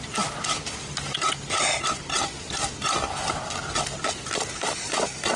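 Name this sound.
knocking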